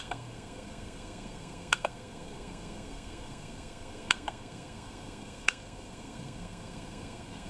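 Computer mouse clicking: three quick double clicks and a single click a few seconds apart, over a steady low hiss.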